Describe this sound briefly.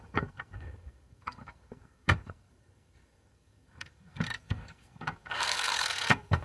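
Die-cast 1/24 Audi A7 model being pushed by hand along the floor: clicks and rubbing from its wheels and body.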